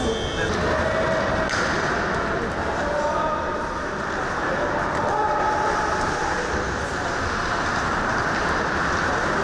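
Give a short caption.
Live ice hockey play in an echoing arena: a steady wash of on-ice noise, with indistinct shouts and voices of players and onlookers and an occasional sharp clack of stick or puck.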